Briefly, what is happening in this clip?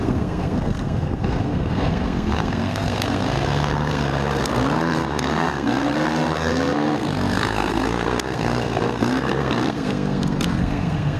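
Racing quad's engine revving hard, its pitch rising and falling again and again as the rider accelerates and backs off through the track, over a steady rush of wind and spray on the helmet microphone.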